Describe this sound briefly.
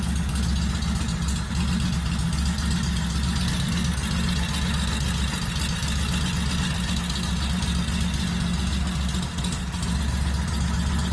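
An engine idling steadily, a continuous low rumble that stays even throughout.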